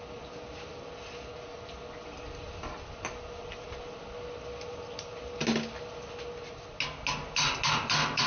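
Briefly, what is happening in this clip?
Stick-welding arc from a coated electrode crackling and hissing steadily while a horizontal fillet weld is run on thick steel plate.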